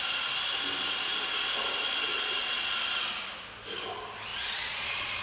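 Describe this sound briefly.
Electric drive motors of a small wheeled robot whining.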